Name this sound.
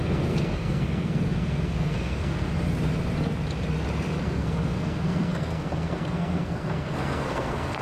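truck engine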